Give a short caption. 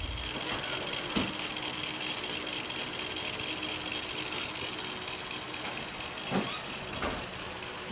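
Yaskawa SGM-01V3NT21 100 W AC servo motor running on a test bench, driven by its servo drive. It gives a steady high whine of several tones over a rough mechanical noise.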